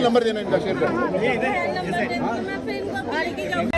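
Several people talking at once in a close crowd, voices overlapping into chatter with no single speaker clear.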